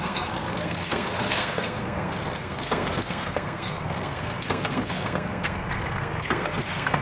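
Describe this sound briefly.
Vertical form-fill-seal pouch packing machine running.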